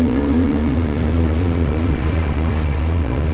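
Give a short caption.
Linhai 300 4x4 quad's engine running steadily under way on a dirt and gravel road.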